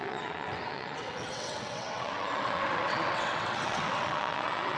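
Basketball game sounds in a gym: a ball being dribbled on the wooden court amid players' footwork, with voices in the background.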